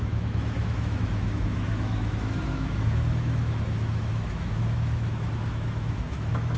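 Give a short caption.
Engine of a classic white Ford Mustang fastback with Shelby GT350 badging idling steadily, a low even note with slight swells.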